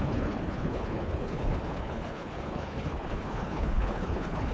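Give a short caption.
Sea waves surging and washing over rocks, with wind buffeting the microphone.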